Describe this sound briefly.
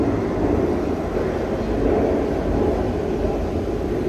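Glass elevator cab descending its shaft: a steady mechanical hum and rumble of the lift running.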